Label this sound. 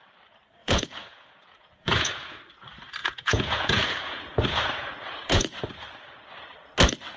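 rifle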